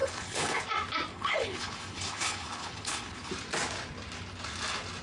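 Water splashing and slurping in a plastic bowl as a face is pushed in to fish out marbles by mouth, in irregular sharp splashes with short sounds between that drop in pitch.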